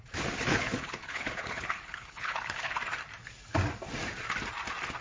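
Clams being stirred and rubbed by hand in a stainless steel sink under a running tap: shells clattering and clinking against each other and the sink, with water splashing, and a couple of louder knocks about a second in and near the end.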